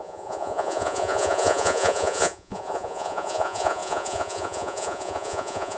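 Singer electric sewing machine running a straight stitch, its motor humming under quick, even needle ticks. It stops briefly about two and a half seconds in, then starts again.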